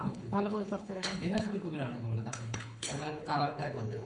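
Metal serving spoons clinking and scraping against melamine plates and serving bowls as food is dished out, with several sharp clinks and short squeaky scrapes.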